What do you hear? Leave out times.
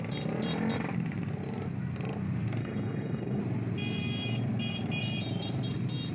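A stream of motorcycles and automatic scooters passing one after another, their small engines running in a steady, continuous drone. Short high-pitched beeps sound several times over the engines.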